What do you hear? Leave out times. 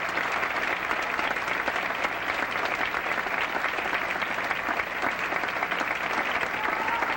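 Theatre audience applauding: dense, steady clapping from many hands during a curtain call.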